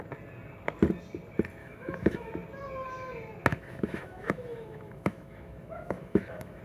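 Metal spoon clinking and scraping against the side of a plastic tub while stirring rice, with irregular sharp knocks a second or so apart.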